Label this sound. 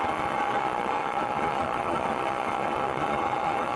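motorcycle engine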